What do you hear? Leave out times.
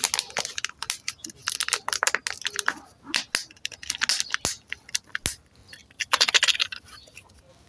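Small plastic toy parts handled and clicked in the fingers over a steady low hum.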